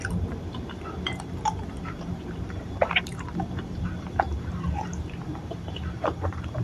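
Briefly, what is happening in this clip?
Close-miked eating sounds: chewing on chewy tapioca balls (bakso aci) with wet mouth sounds, and scattered small clicks and scrapes of a wooden spoon and fork against a ceramic bowl of chili broth.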